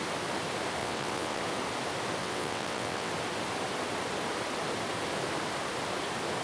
stream, Bridge
Zoom H2n MS +XY